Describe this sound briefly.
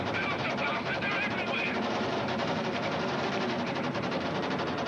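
Steady drone of bomber aircraft engines.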